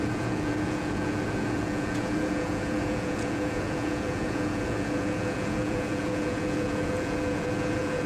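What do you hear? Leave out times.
Von Roll Mk III monorail car running at steady speed, heard from inside the car: a steady whine of several fixed tones over a constant rumble of running gear.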